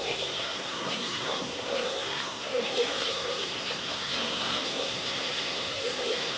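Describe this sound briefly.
Steady, even high-pitched hiss of outdoor ambience, with a faint lower murmur beneath it.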